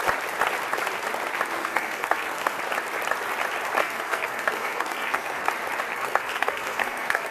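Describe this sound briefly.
Audience applauding, a long, steady applause from many people clapping at once.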